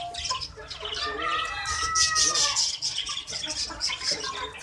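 Birds chirping, with many quick high chirps throughout and a longer curved call near the middle.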